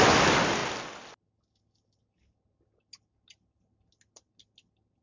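A loud slurp through a drinking straw from a large fast-food cup, lasting about a second and a half and fading out, followed by a few faint clicks.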